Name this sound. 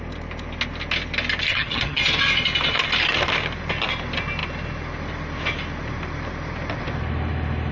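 tow chain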